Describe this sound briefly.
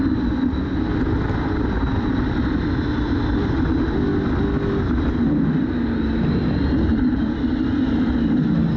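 Trophy truck engine running hard while racing, heard from on board, its pitch rising and falling as the truck accelerates and lifts.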